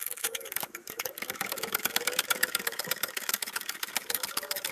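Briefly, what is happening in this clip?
Trolley jack working under a car on concrete.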